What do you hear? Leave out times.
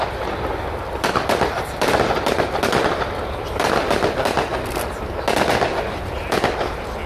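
Fireworks display.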